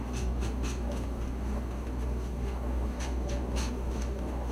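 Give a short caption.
Kitchen scissors snipping chewy jjolmyeon noodles in a stainless-steel bowl.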